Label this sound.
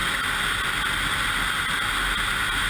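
snowmobile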